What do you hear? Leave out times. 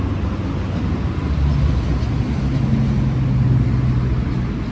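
Road traffic rumble with a motor vehicle passing.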